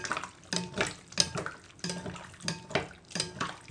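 Wooden spatula stirring sliced potatoes in a liquid dressing in a glass bowl. It makes irregular wet sloshing and knocks and scrapes against the glass, a few each second.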